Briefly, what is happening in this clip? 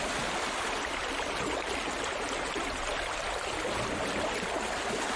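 Ocean surf.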